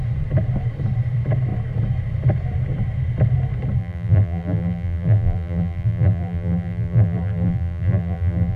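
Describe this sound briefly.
Steady low rumble of a car's engine and tyres on a wet road, heard from inside the cabin, with many light, irregular ticks of raindrops striking the windshield.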